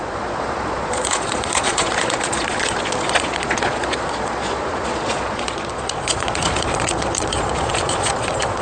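A knife blade scraping pine resin off the rough bark of a pine tree into a plastic zip-top bag, heard as sharp crackles, clicks and crinkles in two bursts, one about a second in and one past the middle.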